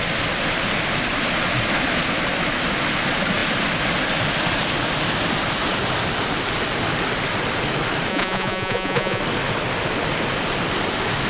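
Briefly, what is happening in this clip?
Small mountain creek running over rocks: a steady rush of water that grows slowly louder and brighter as it goes on.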